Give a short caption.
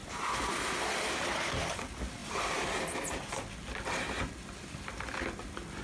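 Cardboard packaging handled.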